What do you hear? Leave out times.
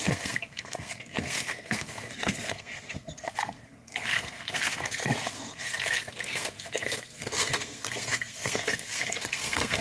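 Dogs eating chicken cilantro pasta from a clear plastic tub: steady chewing and licking, with many short irregular clicks of teeth and tongues against the plastic.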